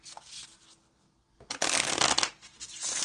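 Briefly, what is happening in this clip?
A tarot deck being shuffled by hand: two spells of papery card rustling, with several sharp taps and clicks between them.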